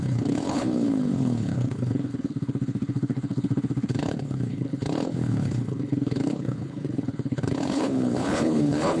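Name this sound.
motorcycle exhaust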